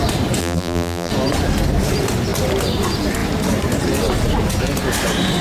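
Irregular clicking footsteps of hard-soled shoes, with faint voices.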